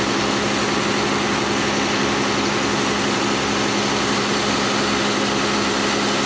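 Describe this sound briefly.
John Deere 7200R tractor's diesel engine idling steadily, running with its exhaust pipe joint freshly re-gasketed.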